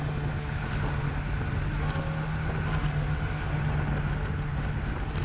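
Steady rushing noise with a constant low hum, typical of wind and tyre noise while riding in a bicycle race.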